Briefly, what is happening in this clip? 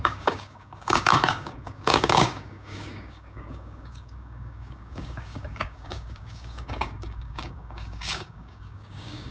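Sticker sheets and their backing being handled and peeled on a table. Scattered rustles, taps and crinkles run throughout.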